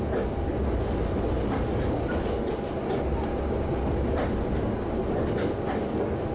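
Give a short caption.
Diesel railcar of the Tsugaru Railway running along the line, heard from inside the train. Its engine drone holds steady.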